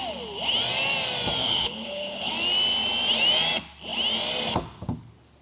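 Cordless drill-driver driving Phillips screws into a plastic camera bracket on a truck grille, the motor whine rising and falling in pitch as the trigger is feathered. It stops briefly about three and a half seconds in, then runs again for about a second and ends with a sharp click.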